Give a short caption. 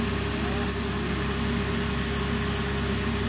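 Motor of a jewellery chilai (cutting) machine running steadily with a constant hum that does not change.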